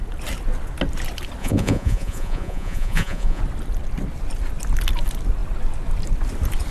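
Steady low rumble of wind and water around a small boat at anchor, with scattered short knocks and clicks as octopus bait is cut and handled on board.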